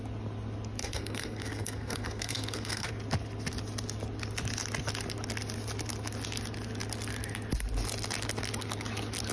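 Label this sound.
shrink wrap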